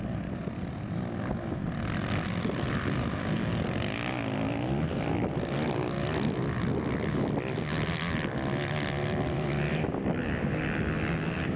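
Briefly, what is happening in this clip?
Motocross dirt bikes racing, several engines revving up and down at once in a steady loud drone.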